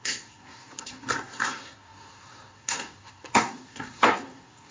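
Flexible steel armored cable and pliers clinking and rattling as they are handled, a series of sharp metallic clicks and clatters, the loudest a little under three seconds in and twice more past the middle.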